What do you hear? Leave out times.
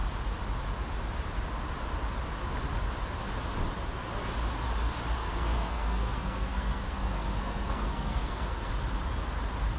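Steady road traffic noise.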